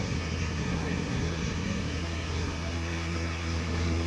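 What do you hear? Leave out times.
Piper PA-22-108 Colt's four-cylinder Lycoming O-235 engine and propeller at takeoff power, heard from inside the cabin. It runs steadily through the takeoff roll, lift-off and climb-out.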